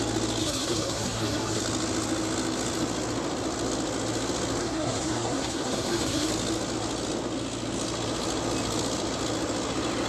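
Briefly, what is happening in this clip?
Diesel engine of a Jonyang wheeled excavator running steadily while it digs and loads garbage.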